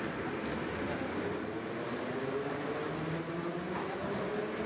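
Interior of an 81-717/714.5 'Nomernoy' metro car running through the tunnel: a steady, loud rumble of the moving train. From about two seconds in, whining tones join it, stepping between different pitches.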